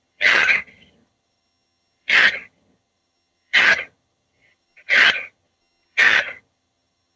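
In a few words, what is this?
ferret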